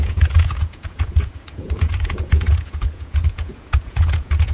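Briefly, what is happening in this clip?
Typing on a computer keyboard.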